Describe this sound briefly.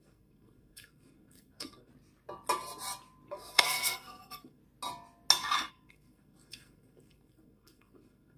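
Metal spoon and chopsticks clinking and scraping against a stainless steel pot in scattered clusters, some with a brief metallic ring, as noodles and seaweed are scooped out.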